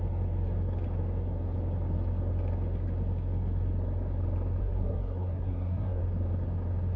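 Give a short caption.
Cessna 172 Skyhawk's piston engine and propeller running at low taxi power, heard from inside the cockpit as a steady low drone.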